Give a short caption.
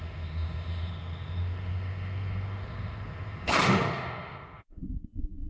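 A single shot from a 10mm Colt Delta Elite 1911 with a 5-inch barrel, firing a PMC Bronze 170-grain hollow point into a gel block.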